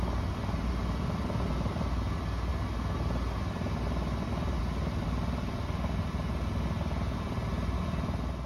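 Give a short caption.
Helicopter cabin noise: the turbine engine and rotor running steadily, heard from inside the cabin while it flies low and comes in to land.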